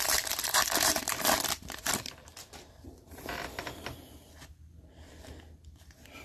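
Foil wrapper of a Topps baseball card pack being torn open and crinkled, a loud crackle for about two and a half seconds, followed by softer rustling as the stack of cards is handled and sorted.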